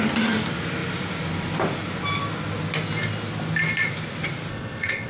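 About eight sharp clinks and knocks at irregular intervals, several ringing briefly like metal or crockery being handled, over a steady low hum.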